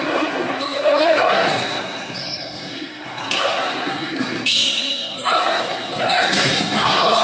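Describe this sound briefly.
Players and spectators calling out in an echoing gymnasium.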